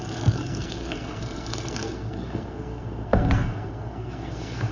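Water being poured into the inner pot of an electric cooker over rice, splashing and filling for a couple of seconds, with a single sharp knock a little after three seconds in and a brief pour again near the end.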